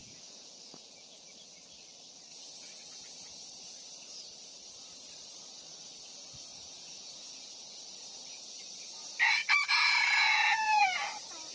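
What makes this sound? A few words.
rooster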